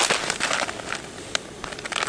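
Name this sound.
plastic packet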